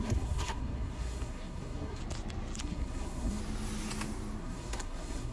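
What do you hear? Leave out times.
Low rumble of a car and an automatic car wash heard from inside the car's cabin at the tunnel entrance.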